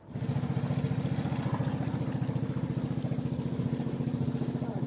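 A fishing boat's engine running steadily with a fast, even beat, coming in abruptly about a third of a second in.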